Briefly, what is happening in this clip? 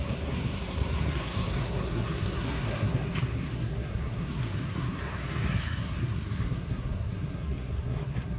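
Steady low rumble of road traffic, motorbikes among it, with faint voices in the background.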